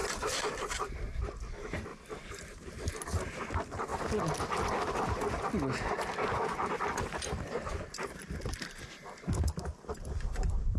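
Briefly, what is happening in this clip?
Farm dogs panting hard close to the microphone.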